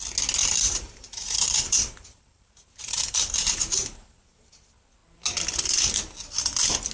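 Knife blade scraping a red clay bar, shaving it into powder: five rasping strokes, each about a second long, with short pauses between.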